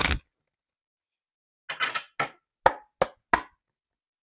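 A deck of oracle cards being handled: a short burst of shuffling, then five quick, sharp knocks as the cards are handled.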